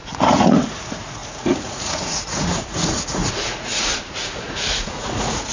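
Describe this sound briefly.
Paint roller loaded with thick Laticrete Hydro Ban liquid waterproofing membrane being pushed over cement board, a wet rubbing swish with each of a series of strokes.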